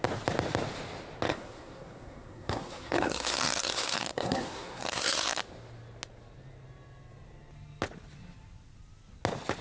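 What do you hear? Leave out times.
A fireworks display.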